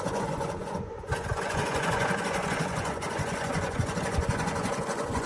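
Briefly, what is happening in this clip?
A gouge cutting into a wooden bowl spinning on a homemade electric wood lathe: a rough cutting sound in long stretches, broken by brief pauses where the tool comes off the wood, over the lathe motor's steady hum.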